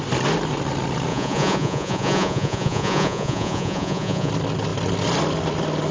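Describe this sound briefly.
Racing boat's inboard engine with open chrome headers just fired up, running unevenly with its pitch rising and falling in repeated surges.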